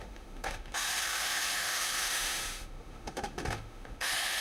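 Cordless electric screwdriver running in two bursts, driving screws into the plastic rear gearbox housing of an RC car chassis. The first run lasts about two seconds and tails off, a few light clicks of the bit and parts come between, and the second run starts near the end.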